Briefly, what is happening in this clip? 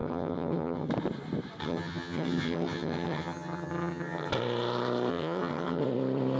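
Rally car engine heard on a stage.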